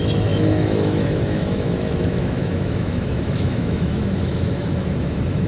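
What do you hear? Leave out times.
Road noise heard from inside a moving car's cabin: a steady low rumble of engine and tyres in city traffic.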